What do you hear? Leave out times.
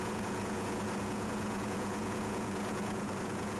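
Helicopter in flight: a loud, steady drone of engine and rotor noise with an unchanging low hum.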